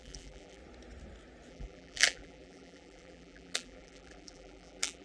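Clear plastic blister pack being pried open by hand: faint crinkling with three sharp plastic snaps, the loudest about one and a half seconds in and the other two a second or so apart after it.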